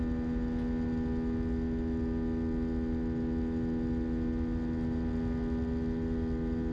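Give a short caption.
Cabin sound of an Airbus A320-232 in flight after take-off: its IAE V2500 turbofan engines running steadily, a constant hum with a strong low tone and several higher steady tones over the rush of air along the fuselage.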